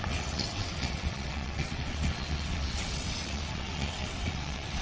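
Train running on the rails: a steady low rumble with a few faint wheel clicks.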